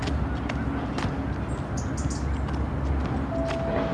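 Footsteps walking along a station platform, a few faint, irregular steps over a steady low rumble.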